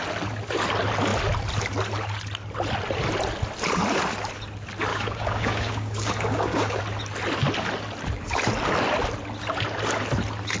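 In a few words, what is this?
kayak paddle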